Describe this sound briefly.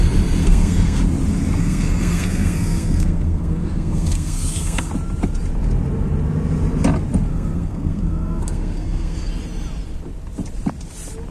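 Steady low rumble of a car driving slowly, heard from inside the cabin, with a few light clicks.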